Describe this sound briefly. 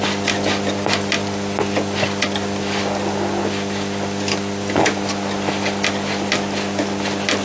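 AWA Radiola 467MA valve radio tuned off-station: a steady mains hum from its speaker with scattered clicks and crackles, and no station coming through. It is a station the owner usually receives on other radios, and he suspects weak valves.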